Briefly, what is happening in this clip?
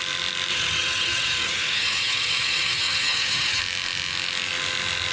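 Heiniger cordless dog clipper running steadily as it trims fur on the dog's paw.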